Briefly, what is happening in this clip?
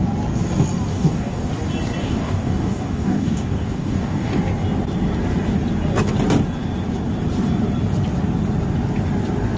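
Steady roadside traffic noise, a low rumble of passing vehicles.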